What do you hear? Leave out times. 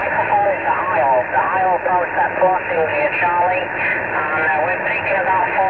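A distant station's voice received over 11-metre CB radio from England, a long-distance skip contact. It is faint under a steady hiss of band noise and comes through the radio's speaker.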